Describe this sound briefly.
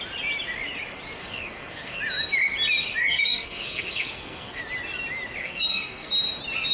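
A chorus of small birds chirping and twittering without a break: many short, quick calls overlapping, with now and then a run of a repeated high note.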